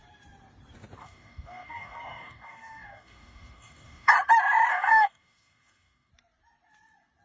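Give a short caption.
Gamefowl roosters crowing again and again, with some clucking.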